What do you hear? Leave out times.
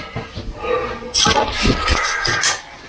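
Camera handling noise as the camera is picked up and carried: faint rubbing.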